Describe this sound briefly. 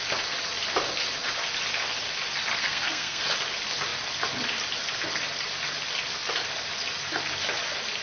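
A steady crackling hiss throughout, with a few sharp taps of a cleaver cutting through tomatoes onto a wooden chopping board.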